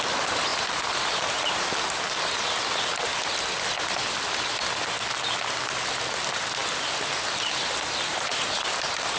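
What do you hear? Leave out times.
Rain falling steadily with scattered drips.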